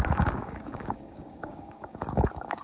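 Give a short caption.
Pool water heard through a microphone held underwater.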